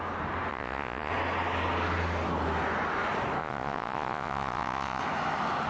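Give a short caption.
Road traffic on a highway: steady tyre and engine noise that swells and fades as cars and trucks pass.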